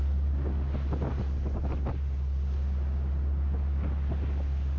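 Motor boat's engines running steadily under way, a constant low drone, with wind buffeting the microphone and water rushing past the hull.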